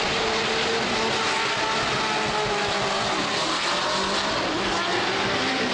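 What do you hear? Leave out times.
Drift cars running on track: engines revving high, their pitch rising and falling, over a steady loud wash of tyre noise.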